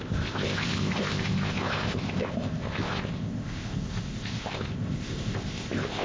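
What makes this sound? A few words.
brush rustling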